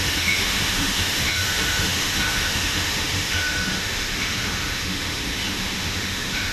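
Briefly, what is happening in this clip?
Shay geared steam locomotive running, heard from on board: steady steam hiss and running noise.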